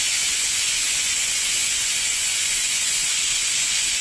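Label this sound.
pressure cooker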